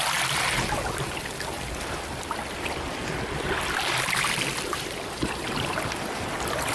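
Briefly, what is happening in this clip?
Small waves lapping on a sandy shore.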